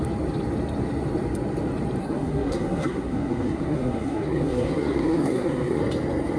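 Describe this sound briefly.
Steady roar of a high-flame gas wok burner with a faint hum, and a metal ladle now and then clicking and scraping against the wok.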